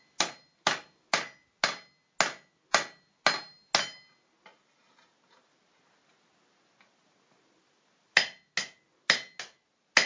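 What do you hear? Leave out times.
Blacksmith's hammer striking a handled hot punch on glowing steel over the anvil, punching holes: a few spaced blows.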